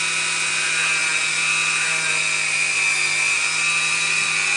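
Flex-shaft rotary tool running steadily at medium speed, about 15,000 RPM, with a steady high whine over a low hum. Its spinning wooden tip is being pressed into a bar of green polishing compound to load it.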